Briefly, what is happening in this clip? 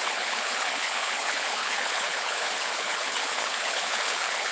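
Creek water spilling over rocks in a small cascade: a steady, even rush of running water.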